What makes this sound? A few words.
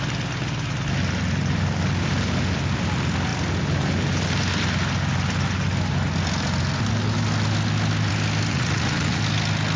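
aircraft engine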